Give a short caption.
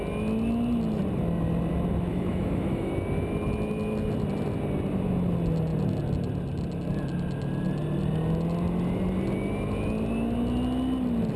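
Kawasaki Ninja 250 motorcycle's parallel-twin engine pulling up through the gears. Its pitch rises and falls several times.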